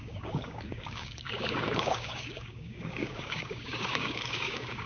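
Kayak paddle strokes in shallow lake water: the blade dipping and pulling, with splashing and gurgling that swells with each stroke as the kayak moves off.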